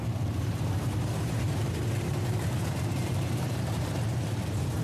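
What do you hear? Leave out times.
Dirt-track Modified race cars' V8 engines running together as the field circles the oval, a steady, loud, continuous drone.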